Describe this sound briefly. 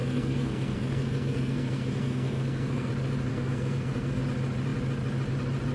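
2021 Ducati Panigale V4S's 1103 cc V4 engine idling steadily through a Termignoni D195 titanium race exhaust, loud and even.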